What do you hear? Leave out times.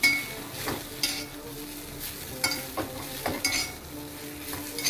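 Idli pieces frying and sizzling in a little oil in a pan.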